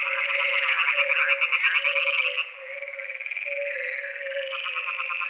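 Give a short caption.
A dense chorus of frogs calling all at once: many overlapping trains of rapid croaking pulses, over a lower steady pulsing call.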